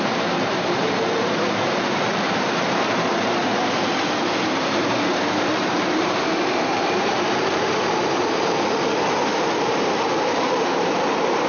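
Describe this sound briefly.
MTR M-Train electric multiple unit pulling away from an underground platform.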